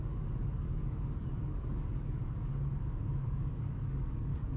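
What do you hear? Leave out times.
Audi S4's supercharged 3.0-litre V6 through an AWE exhaust with test pipes, heard from inside the cabin with the windows closed. It holds a steady drone while cruising.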